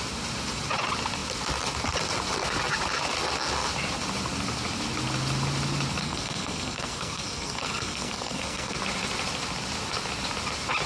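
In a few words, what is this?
marker on balloon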